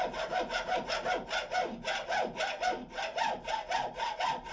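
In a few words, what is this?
hacksaw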